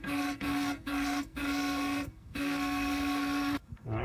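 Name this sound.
compressed air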